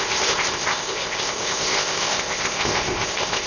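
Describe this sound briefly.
Masala-coated fish pieces frying in hot oil in a kadhai: a steady sizzling hiss with small crackles and pops, easing off slightly.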